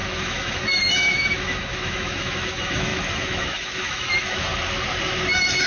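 A heavy vehicle's diesel engine running steadily, with brief high-pitched squeals about half a second in and again near the end.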